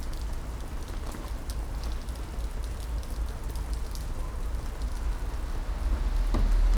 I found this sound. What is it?
Soundscapes > Nature
Rainy forest
Field recording of a forest with light rain, cars can be heard in the distance
field-recording, forest, wind